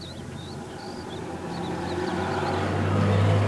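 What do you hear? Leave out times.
A motor vehicle passing by.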